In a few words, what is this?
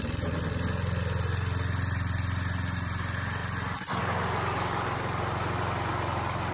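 lawn mower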